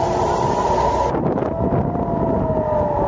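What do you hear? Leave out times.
Civil-defence air-raid sirens wailing, each rising and falling slowly in pitch, again and again, with more than one siren overlapping out of step: a missile-attack alert.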